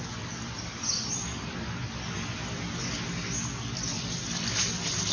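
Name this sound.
leaf rustling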